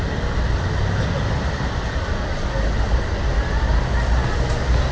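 Busy city street traffic: a steady low rumble of buses and cars with the blurred hum of a crowd. About four and a half seconds in, light ticks begin at about two a second.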